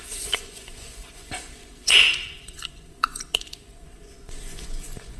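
A few short clicks and lip smacks close to a clip-on microphone, the sharpest about two seconds in, over a faint steady low hum.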